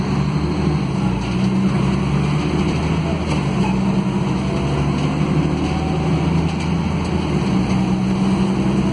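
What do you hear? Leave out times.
Mercedes-Benz OM457LA inline-six diesel of an O500 UA articulated city bus with a ZF Ecomat automatic gearbox, running under way in normal driving, heard from inside the passenger cabin. The engine note is steady over the road rumble, its pitch shifting a few times as the bus changes speed.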